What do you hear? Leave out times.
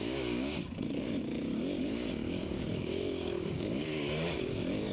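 Honda CRF250 motocross bike's single-cylinder four-stroke engine ridden hard on a dirt track, its pitch rising and dropping again and again as the throttle opens and closes, heard close up from a helmet camera.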